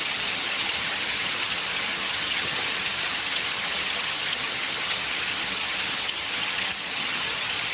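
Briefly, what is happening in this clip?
Small hailstones falling steadily on moss and rock: a dense hissing patter with many small sharp ticks from individual stones.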